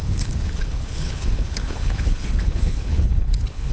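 Wind buffeting the microphone outdoors: a loud, steady low rumble, with a few faint clicks and smacks from eating.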